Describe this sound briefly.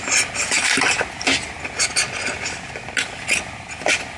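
Hands handling a paper envelope and small carburetor gaskets: irregular light rustles, scrapes and taps, with a few sharper clicks.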